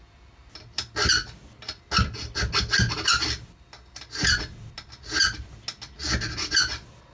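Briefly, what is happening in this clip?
A hand file rasps back and forth across a steel key blank clamped in a bench vise, in a quick run of strokes that widens a cut in a key being made by hand.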